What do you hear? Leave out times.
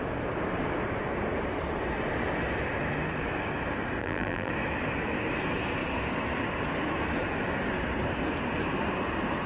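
Boeing 777 jet engines running loud and steady as the airliner passes.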